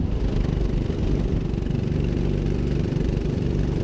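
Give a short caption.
200cc go-kart engine running under throttle, heard from the driver's seat.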